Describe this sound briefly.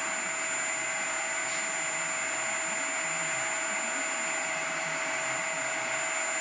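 Vacuum cleaner running steadily, a loud motor whine over a rushing noise.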